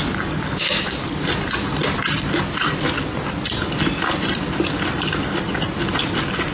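Close-miked mouth sounds of a person chewing and biting into roasted chili peppers coated in chili oil, with irregular short sharp clicks between the chews.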